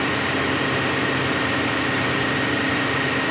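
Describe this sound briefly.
SDMO standby generator set's engine running off-load at its rated 1500 rpm, just after starting.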